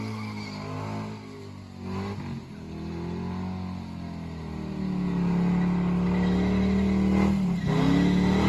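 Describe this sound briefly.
Holden VY Commodore SV8's V8 engine revving hard during a burnout, its tyres spinning and skidding on the pad.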